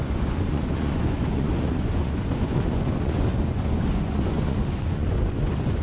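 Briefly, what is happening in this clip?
Steady wind rushing over the microphone of a moving vehicle, with a constant low road rumble underneath.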